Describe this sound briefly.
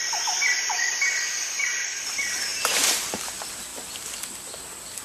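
Rainforest insects droning in steady high-pitched tones.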